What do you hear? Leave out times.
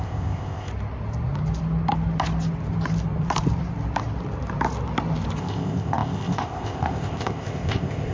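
Rubber handball rally.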